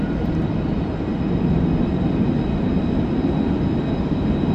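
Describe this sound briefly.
A light-rail tram running through an underground station, with a steady low rumble of wheels on rail and a faint motor whine.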